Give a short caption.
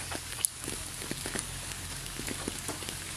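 Steady rain falling on a hard surface, a continuous hiss scattered with individual drop ticks.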